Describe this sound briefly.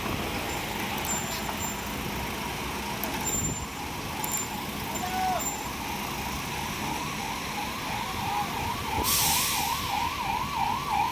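Diesel engines of pick-and-carry mobile cranes running steadily under load as they hoist a steel coil.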